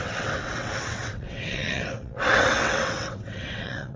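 A person blowing hard through the mouth onto wet acrylic pour paint to push it across the canvas, in about three long blows with short pauses between. The effort is heavy; she says afterwards it takes a lot to blow this.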